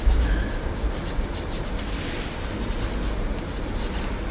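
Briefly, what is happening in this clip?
Hands rubbing and stroking over skin in a massage: a run of soft scratchy strokes.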